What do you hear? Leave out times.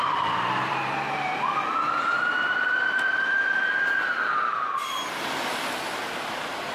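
Fire rescue truck's siren.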